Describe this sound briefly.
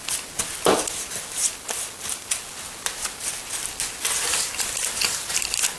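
A paintbrush scrubbing thick liquid waterproofing membrane (Laticrete Hydro Ban) into the inside corners of a shower niche on cement board: faint, irregular scratchy brush strokes.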